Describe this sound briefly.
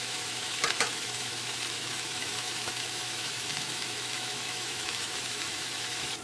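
Chopped spinach and scallops sizzling as they stir-fry in a frying pan, with chopsticks stirring and a few sharp clicks.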